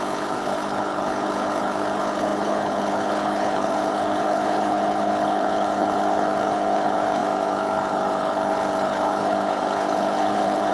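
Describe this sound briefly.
Small 63cc two-stroke petrol generator engine running at a steady speed.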